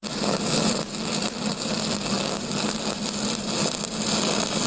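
Electric arc crackling and hissing steadily over a faint low hum, beginning a moment in after a brief dropout to silence.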